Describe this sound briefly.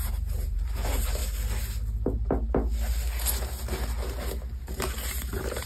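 White cotton-gloved hands handling a pair of Adidas AE 1 basketball shoes: soft rubbing and scraping on the knit upper and rubbery sole, with scattered light taps and clicks, over a low steady hum.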